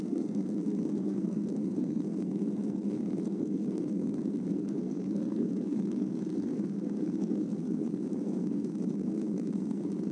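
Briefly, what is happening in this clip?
Steady rumble of a jet airliner's cabin, heard from a window seat as the engines and airflow carry the plane up through its climb.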